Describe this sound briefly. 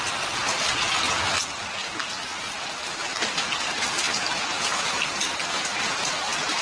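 Volcanic ash and small cinders falling, a dense steady patter of fine ticks on car bodies and pavement that sounds much like heavy rain.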